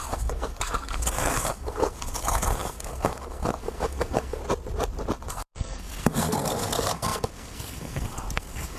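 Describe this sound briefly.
Close-miked crunching of freezer frost being chewed.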